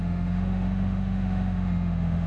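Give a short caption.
Diesel engine of a small Komatsu crawler bulldozer running hard as it works dirt.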